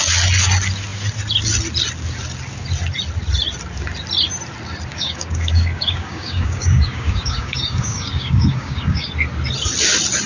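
Outdoor ambience: small birds chirping now and then over a low steady rumble, with a brief rush of noise near the start and again near the end.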